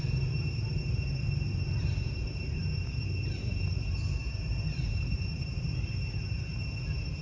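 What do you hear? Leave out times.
Insects droning in a steady, unchanging high tone over a low background rumble, with a few faint short chirps now and then.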